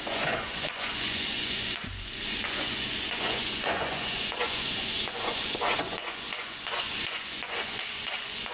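Shrimp and garlic sizzling in olive oil in a skillet while a metal spoon scrapes cherry tomatoes and chopped parsley off a cutting board into the pan, with frequent light clicks and taps of the spoon against the board and pan.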